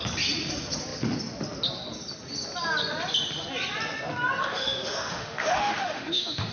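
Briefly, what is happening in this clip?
Basketball game in play: a ball bouncing on the court floor as it is dribbled and passed, amid shouts from players and spectators in a large sports hall.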